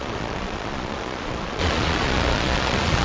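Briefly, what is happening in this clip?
Waterfall water rushing in a steady, even noise.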